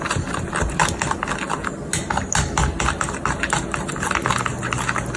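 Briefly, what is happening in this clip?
Wooden chopsticks beating eggs into a thick pancake batter in a glass bowl.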